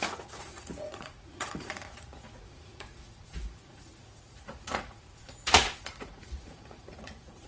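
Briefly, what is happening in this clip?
Scattered light clicks and knocks of tools and parts being handled around a clamped coax connector during soldering.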